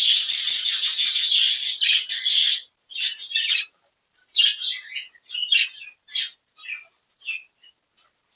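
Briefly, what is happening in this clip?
Budgerigars chirping and chattering in short, high bursts.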